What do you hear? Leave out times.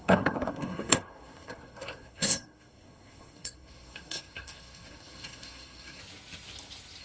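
Light metal clinks and clicks of steel bicycle cassette sprockets and spacers being slid onto a greased freehub body, coming in scattered short bursts.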